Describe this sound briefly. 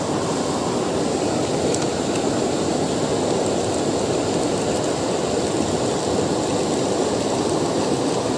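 Steady rushing of flowing river water, an even noise with no breaks or separate sounds.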